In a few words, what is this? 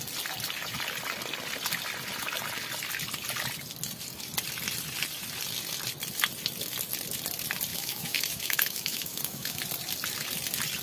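hose water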